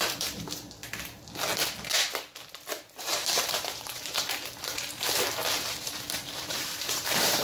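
Plastic shrink-wrap film crinkling and crackling as it is cut open and pulled off a boxed book set, in a run of sharp crackles that grows busier in the second half.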